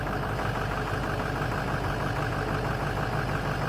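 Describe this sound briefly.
Ford 6.0 Powerstroke V8 turbo-diesel idling steadily, with an even, rhythmic diesel clatter; it is running with its high-pressure oil standpipes freshly replaced.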